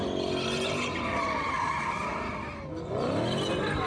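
A Hemi V8 car drifting, its tires skidding under the engine note. The revs sag over the first few seconds, then climb hard again about three seconds in.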